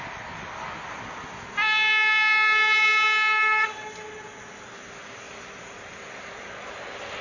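Rushing noise of a high-speed train, broken by one loud, steady two-second blast of its horn about one and a half seconds in; afterwards the rush grows louder as the train approaches.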